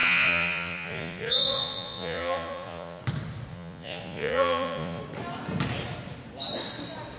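A basketball bouncing a few times on a hardwood gym floor, the thuds echoing in the large hall, with voices from the players and spectators.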